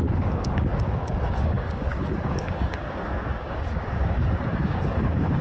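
Wind buffeting a handheld phone's microphone outdoors: an uneven low rumble.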